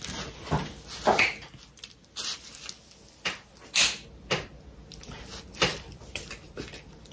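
Loose bird seed rustling and crunching as a peanut-butter-coated pine cone is pressed and rolled in a plate of seed: a series of short scratchy rustles, the loudest about three and a half seconds in.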